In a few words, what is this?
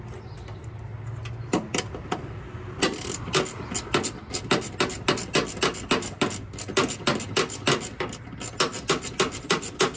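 ratchet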